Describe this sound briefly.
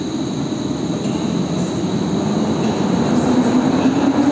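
Polish EP07 electric locomotive pulling a train of passenger coaches away from the platform.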